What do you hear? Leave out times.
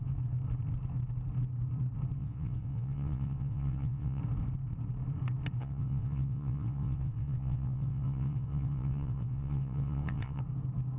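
Strong wind buffeting the microphone of a camera carried by a cyclist racing in 40+ mph winds: a loud, steady low rumble. A few faint clicks sound through it.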